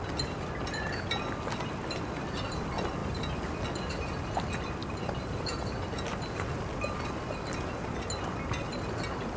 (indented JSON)
{
  "title": "Ploumanach, Port, France - Port at Night, Carillons of Boats, Wind, Far distance",
  "date": "2015-01-03 23:22:00",
  "description": "La nuit sur le port de ploumanac'h, les bateaux barbotent énergiquement, le vent fait siffler les cordages et les mats s'entrechoquent.Un peu de vent dans un arbres\nA night at the Port, Boats are splashing, wind is whistling, masts are chiming.\n+ a little wind in a tree\n/Oktava mk012 ORTF & SD mixpre & Zoom h4n",
  "latitude": "48.83",
  "longitude": "-3.49",
  "altitude": "7",
  "timezone": "GMT+1"
}